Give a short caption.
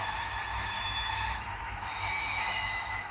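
Iowa Scaled Engineering Squealer sound module playing recorded railway wheel squeal as an HO scale freight train rounds a curve, with a steady rushing noise beneath.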